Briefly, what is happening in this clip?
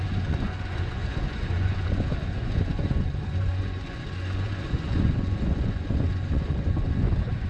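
Wind rushing over the microphone of a bike-mounted camera as a cargo bike rides along a city street, with steady traffic and tyre noise underneath.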